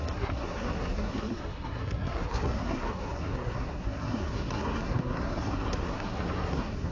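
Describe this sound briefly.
Wind buffeting the rider-mounted microphone, mixed with a mountain bike's tyres rumbling over a dirt singletrack on a fast, flowing descent.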